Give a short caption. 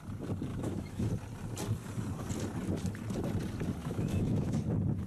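Wind buffeting the microphone in an uneven low rumble aboard a small boat on open sea, with water noise beneath it.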